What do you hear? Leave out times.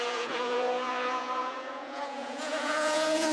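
Hillclimb sports-prototype race car engine at high revs, its pitch climbing and dropping again and again through gear changes.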